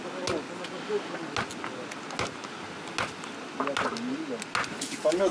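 A short-handled tool striking stony ground: five sharp chopping blows, a second or so apart.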